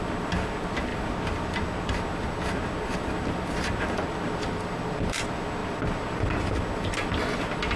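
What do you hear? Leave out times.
Scattered small clicks and taps of a screwdriver backing out the screws that hold a power supply's cooling fan, and of the fan's plastic frame being handled.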